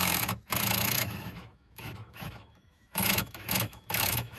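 Power wrench run in several short, rapid-clattering bursts, spinning bolts out.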